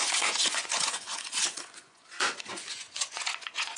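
Cardboard blister card being torn apart and its clear plastic blister crinkled while a die-cast toy car is freed from the packaging. A run of crackling, tearing noises with a short pause about halfway through.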